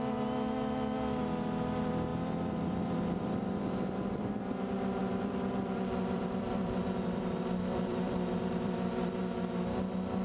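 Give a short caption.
DJI Phantom 2 quadcopter's electric motors and propellers humming steadily, heard from the GoPro mounted on the drone.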